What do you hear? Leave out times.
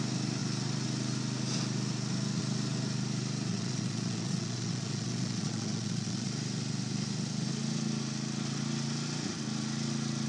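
Two-stage snowblower's small gasoline engine running steadily as it throws snow, slowly growing fainter as the machine moves away.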